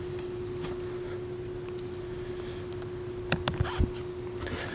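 Folded-down flip-up jump seat on a fishing boat's rear deck being handled: a few sharp clicks and then a low thump about three and a half to four seconds in. A steady hum runs underneath throughout.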